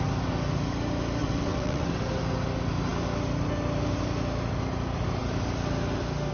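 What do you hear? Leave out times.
Pressure washer running steadily, its small engine humming under the hiss of the wand's spray blasting grime off a boat's deck.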